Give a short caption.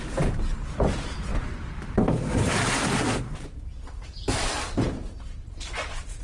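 Plastic produce crates and cardboard boxes being handled, stacked and shoved around a produce trailer.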